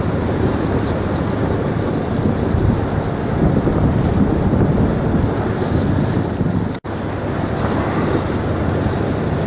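Wind buffeting the microphone over choppy sea water rushing and slapping past a small boat under way, a steady rumbling wash with no clear engine note. The sound cuts out for an instant about six and a half seconds in.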